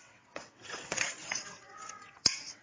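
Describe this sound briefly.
Metal spoon cutting cake on a glass saucer, scraping and clinking against the glass.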